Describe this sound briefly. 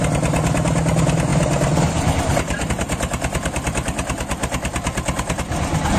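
Small engines of homemade mini tractors running with a fast, steady chugging.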